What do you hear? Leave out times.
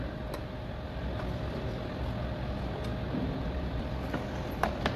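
Steady workshop background noise with a faint steady hum.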